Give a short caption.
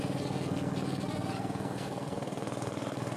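Boat motor running steadily under way, a fast even chugging.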